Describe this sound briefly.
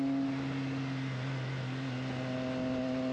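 Triumph Trident 660's inline three-cylinder engine pulling the bike along. Its note climbs slowly and eases off several times with the throttle, over a steady rush of wind.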